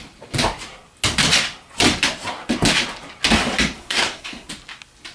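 A springer spaniel's claws scrabbling and feet thumping on a tile floor as it lunges and spins after a laser dot: a run of quick scrapes and knocks, about one every three quarters of a second, fading near the end.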